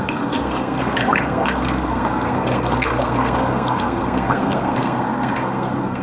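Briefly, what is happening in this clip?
Water dripping and trickling from a raised steel colander of flour-coated chicken wings back into the basin below, a steady patter of many small drips as the wings drain after their soak in water.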